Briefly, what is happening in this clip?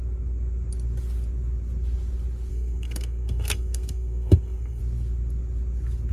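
Plastic Lego pieces being handled and pressed together: scattered small clicks, a few sharper snaps, over a steady low hum.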